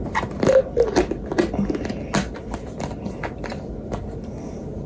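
Small plastic baby bottle being handled: a string of light plastic clicks and taps, about five in the first two and a half seconds, then only faint handling noise.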